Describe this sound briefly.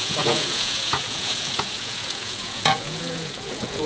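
Chickpeas and corn kernels being stirred and scraped with a metal utensil across a large flat metal tray.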